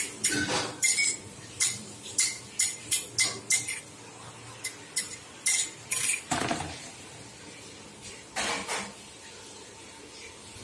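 Plastic tray knocking and clattering on a marble floor: a rapid, irregular run of sharp clacks for about seven seconds, then two louder knocks about two seconds apart.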